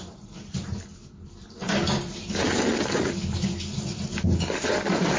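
Natto being slurped and chewed straight from its tray with chopsticks: wet sucking and smacking mouth noises, starting about one and a half seconds in after a quieter opening.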